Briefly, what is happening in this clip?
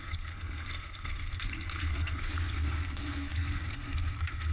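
Mountain bike ride down a rocky scree trail, heard from a GoPro on the bike: a steady low rumble of wind and vibration on the microphone, with rattling and frequent knocks as the tyres and frame hit loose stones.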